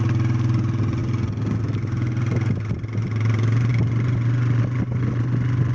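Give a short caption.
Motorcycle engine running steadily at low revs close by, a continuous hum.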